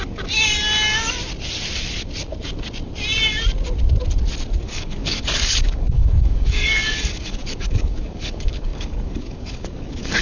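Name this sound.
cat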